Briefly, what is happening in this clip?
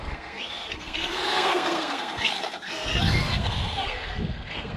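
Remo Hobby 1035 1/10-scale brushless RC monster truck running on 3S, its motor whining up and down in pitch as the throttle is worked.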